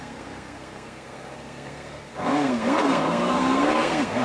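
Motorcycle engine ticking over at a low idle, then revved hard about two and a half seconds in. The pitch rises and falls several times in quick succession before holding steady, higher and loud, near the end.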